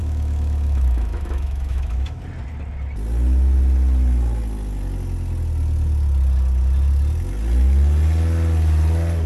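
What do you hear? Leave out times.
Off-road truck engine revving in repeated rising-and-falling bursts while crawling a rock obstacle, over a steady low rumble.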